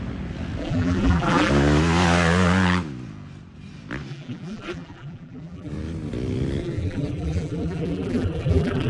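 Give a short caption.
Off-road motorcycle engines revving up and dropping back again and again under load.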